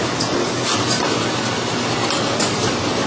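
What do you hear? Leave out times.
All-Fill Model 1545 multi-head piston filling machine running: a steady mechanical din with irregular sharp clicks and knocks as the filling heads cycle and plastic bottles move along the conveyor.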